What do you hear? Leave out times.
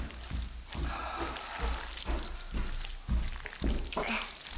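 Sauce-coated jjajangmyeon noodles being lifted and tossed with metal chopsticks on a large platter to mix them: irregular wet slaps and squishes with soft knocks.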